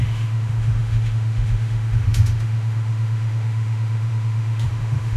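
Steady low hum with a few faint sharp clicks, typical of computer keyboard keys as a search term is typed.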